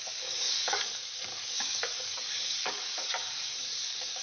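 Garlic and onion sizzling in a hot pan, with a utensil clicking and scraping against the pan several times as they are stirred.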